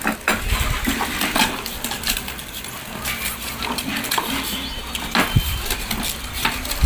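Irregular clicks and knocks of a child's plastic ride-on tricycle rattling as it rolls over a rough concrete floor, with a few louder knocks standing out.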